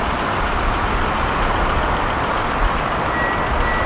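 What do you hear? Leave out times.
Steady road traffic at a busy city intersection: cars passing.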